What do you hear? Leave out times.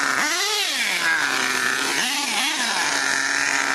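Nitro RC monster truck (HPI Savage X) with a K5.9 engine running hard as it drives. The high-pitched engine revs up and drops back again and again.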